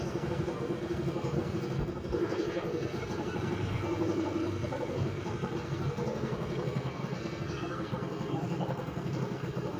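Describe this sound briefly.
Custom billet Briggs & Stratton Animal single-cylinder kart racing engine, newly built and on its first start-up, running steadily on a bench stand.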